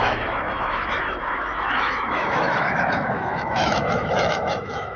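Jet noise from a KF-21 Boramae fighter's twin turbofan engines as it climbs away overhead: a loud, steady rush that slowly fades, with some crackle about four seconds in.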